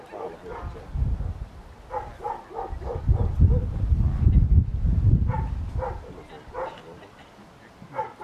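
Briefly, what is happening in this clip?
A dog barking in quick runs of several barks each, the runs recurring through the whole stretch.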